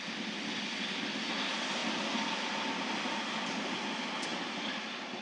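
Tobu 100 series Spacia limited express train passing through a level crossing, a loud steady rush of wheels on the rails. It sets in suddenly and dies away near the end as the train clears the crossing.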